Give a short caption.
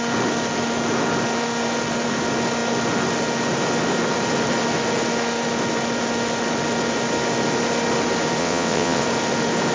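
Propeller aircraft engine running at a steady pitch, with air rushing past the onboard microphone.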